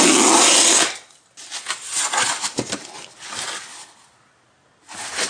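A cardboard book mailer torn open along its tear strip: one loud rip lasting about a second, then softer scraping and rustling of the cardboard as it is pulled apart.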